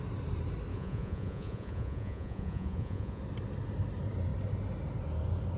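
Steady engine and road noise of a bus driving along a road.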